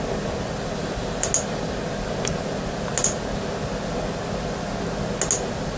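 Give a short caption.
Computer mouse button clicking a handful of times at uneven intervals, placing points along a spline, over a faint steady hiss.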